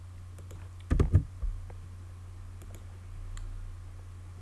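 Computer keyboard keys and mouse clicks, a few light clicks with one louder knock about a second in, over a steady low hum.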